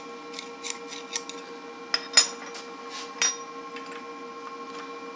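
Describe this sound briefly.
Steel half-ring pieces clinking as they are handled and fitted together, over a steady hum.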